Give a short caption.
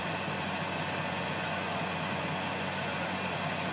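Steady drone of a water tanker truck's engine under the even hiss of a water jet spraying from a hose.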